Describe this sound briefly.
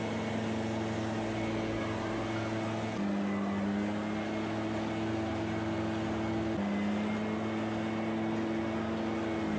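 Leaf blower running steadily, driving air through an air-jet snow shovel attachment to clear snow: a constant whine over a rush of air. Its pitch drops briefly a few times.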